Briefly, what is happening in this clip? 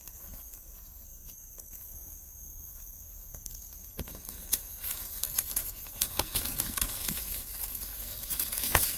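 Steady high-pitched drone of forest insects.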